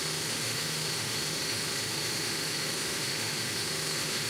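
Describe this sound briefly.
Rock hammer drill running against rock, a loud, steady, rapid hammering that goes on without pause.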